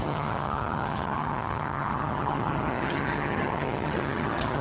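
Wind rushing with a low rumble that swells and eases, and a few faint sharp ticks.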